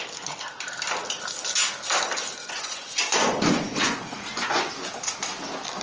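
A key jangling and clicking in the lock of an old door as it is unlocked, a quick irregular run of sharp metallic clicks and rattles, with a brief scrape about halfway through.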